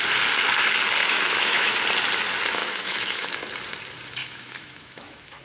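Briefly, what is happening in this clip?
Chicken drumettes sizzling in hot oil in an aluminium pot.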